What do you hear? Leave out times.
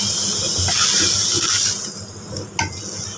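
Diced beetroot sizzling in a hot stainless steel kadai, wet with just-added water, with a few clicks of a spatula against the pan.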